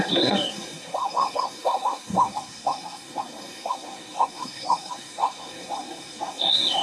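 An animal calling a long, steady series of short high notes, about four a second, with a few sharp knocks near the start and a high whistled note twice.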